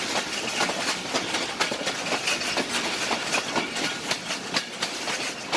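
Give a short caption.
Passenger train running at speed, heard from aboard the moving coach: the wheels rattle and click over the track against a continuous rumble and rush of noise.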